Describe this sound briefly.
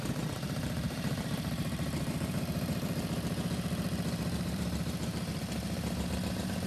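Freshly built 1950 Harley-Davidson Panhead overhead-valve V-twin engine running at idle on its first test run.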